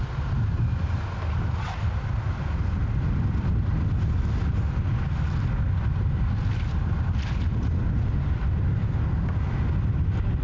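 Street construction site sound: a steady low rumble of wind and machinery, with a few faint short scrapes.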